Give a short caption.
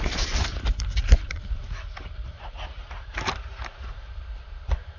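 Handling noise as gloved hands move an electric guitar in its plush-lined hard case.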